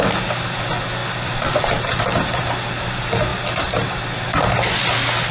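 Typing on a computer keyboard: scattered key presses, some in short quick runs, with one sharper stroke about four and a half seconds in, over a faint steady hum.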